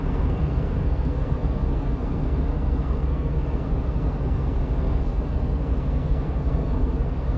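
Steady low drone of engine and tyre noise heard from inside a vehicle's cab while it cruises at highway speed.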